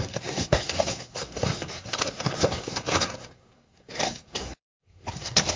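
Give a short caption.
Cardboard box with a foam insert and bubble-wrapped contents being opened and handled: irregular rustling, scraping and light taps of cardboard and packaging.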